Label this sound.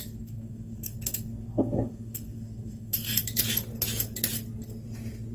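vegetable peeler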